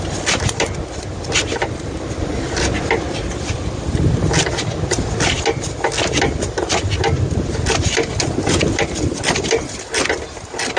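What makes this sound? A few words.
ratchet wrench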